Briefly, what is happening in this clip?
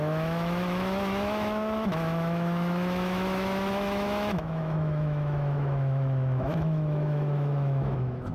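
Porsche 718 Cayman GT4 RS's naturally aspirated 4.0-litre flat-six under hard driving, heard from outside the car: the engine note climbs and falls with the revs, broken by about ten quick gear changes, some stepping the pitch down and some up.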